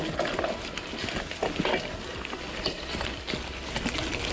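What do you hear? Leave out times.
Mountain bike riding over a rough dirt trail, with irregular knocks and rattles from the bike jolting over the ground.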